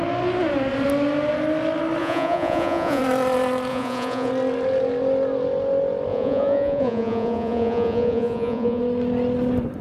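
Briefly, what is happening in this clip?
Nissan GT-R's twin-turbo V6 at full throttle on a quarter-mile drag run.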